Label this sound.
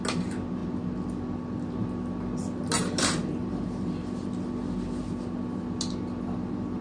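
cutlery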